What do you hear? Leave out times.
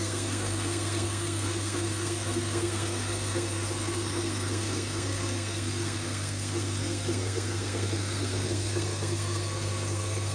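CNC roll-notching lathe running.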